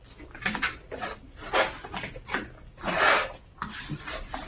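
Plastic forks scraping and clicking against styrofoam takeout containers, scooping up the last of the food: a string of short, quiet scrapes with one longer scrape a little after three seconds in.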